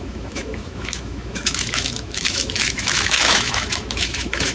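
Thin plastic bags crinkling and rustling as small packets of diamond painting drills are handled and rummaged through inside a zip-lock bag, with scattered light clicks and a busier stretch of rustling past the middle.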